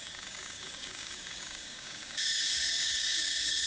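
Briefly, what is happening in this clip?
Dense, steady chorus of insects, high-pitched. It starts fainter with a few short chirps.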